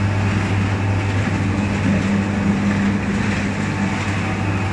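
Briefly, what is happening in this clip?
TYPE-65-2 round-bun (mantou) forming machine running.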